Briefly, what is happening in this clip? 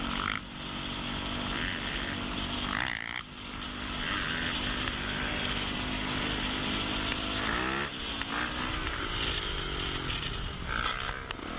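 Motorcycle engine running under way, its pitch holding for long stretches and rising and falling with the throttle.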